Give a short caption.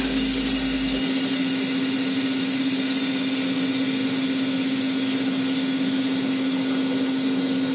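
Shower water running with a steady hum while the stepper-driven valve is turned toward off.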